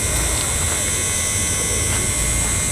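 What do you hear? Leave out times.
Steady electrical hum with a high, constant whine, unchanging throughout.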